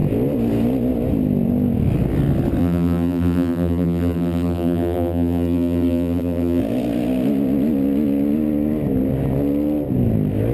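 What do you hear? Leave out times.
Dirt bike engine heard from the rider's helmet, ridden hard around a motocross track, its pitch rising and falling over and over as the throttle is opened and closed.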